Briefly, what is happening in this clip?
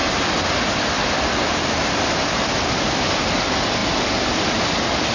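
Düden Waterfall: a steady, unbroken rush of falling water.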